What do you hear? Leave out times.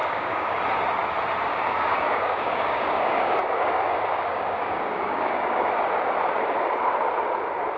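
Jet engines of an Airbus A330 running as the airliner rolls along the runway: a loud, steady roar.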